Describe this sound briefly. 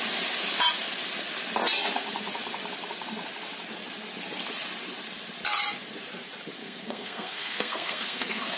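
Water added to hot fried masala and elephant foot yam pieces in a kadhai sizzles loudly.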